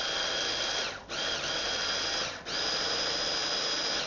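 Electric hand blender's chopper attachment running in pulses with a steady high whine, its motor pausing briefly about a second in and again around two and a half seconds, the pitch sagging and picking back up at each restart, as it grinds nuts, cocoa and honey into a flour-like paste.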